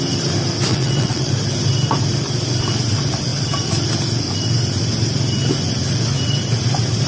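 A steady chorus of insects, crickets or similar, with a low background hum and a few faint scattered clicks and knocks.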